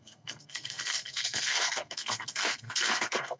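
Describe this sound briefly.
Trading cards being handled and flipped through, a run of short papery slides and flicks of card stock against card stock.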